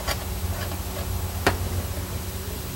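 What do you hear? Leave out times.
A few faint, irregular metallic clicks as a brass ferrule fitting is turned by hand into its nut on a steel fuel line.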